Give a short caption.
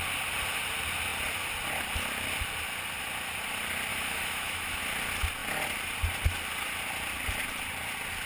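Off-road motorcycle ridden over a rocky dirt trail, heard from a helmet-mounted camera: the engine runs under throttle beneath a steady rush of noise, with scattered sharp knocks.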